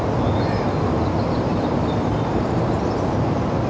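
Steady outdoor background noise with no clear single source, and a few faint high chirps in the first second and a half.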